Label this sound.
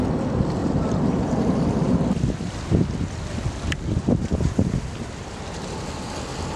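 jet aircraft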